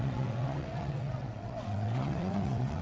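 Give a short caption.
Off-road racing trucks' engines revving hard and dropping back over and over as they drive a dirt course.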